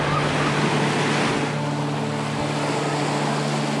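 Small ocean waves breaking and washing up on a sandy beach, a steady rushing hiss, with a low steady hum underneath.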